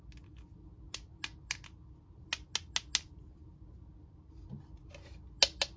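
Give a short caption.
Hard plastic Mr. Potato Head toy parts clicking and tapping as they are handled and pushed into the hollow plastic potato body.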